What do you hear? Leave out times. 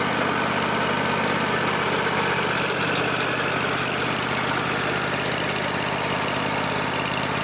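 Wood-Mizer portable band sawmill's engine running steadily.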